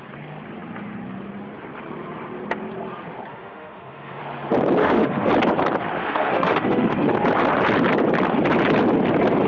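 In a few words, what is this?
car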